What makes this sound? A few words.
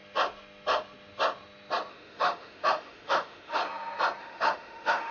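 model train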